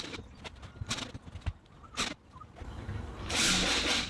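A cordless drill driving a screw into the roof vent's trim ring in one short burst about three and a half seconds in, after a few light clicks and knocks of the drill and trim being handled.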